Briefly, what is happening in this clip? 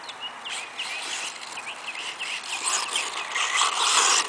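Losi Mini 8ight electric RC buggy running laps on a dirt track: motor and gear whine mixed with tyres scrabbling on dirt. It swells several times as the car comes near, with short knocks from bumps and landings.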